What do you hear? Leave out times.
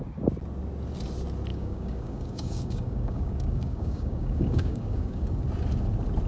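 Inside a car driving over a gravel track: steady low road rumble with scattered clicks and ticks.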